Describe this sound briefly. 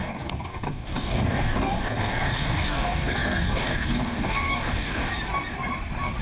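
Great Western pannier tank steam locomotive 9681 running slowly at close range: a steady rough noise of the engine and its running gear.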